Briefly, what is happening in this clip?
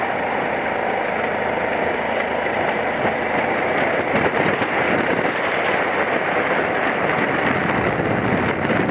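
Steady riding noise from a moving BMW F700GS motorcycle: wind rushing over the microphone mixed with the parallel-twin engine running at road speed.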